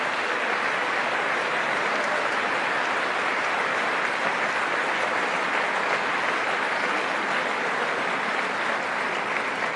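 Sustained applause from a large crowd of clapping people, steady and starting to die away near the end.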